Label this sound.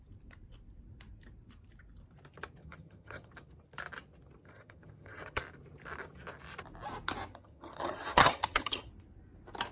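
plastic packaging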